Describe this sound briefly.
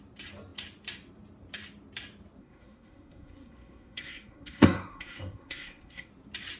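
A carrot being peeled over a metal bowl.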